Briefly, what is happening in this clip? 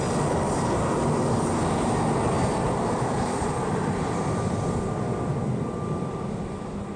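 Embraer 195 airliner's twin GE CF34 turbofans.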